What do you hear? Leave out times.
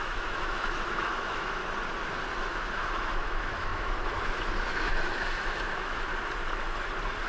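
Whitewater rushing and splashing around a kayak in a rapid, with wind on the action camera's microphone.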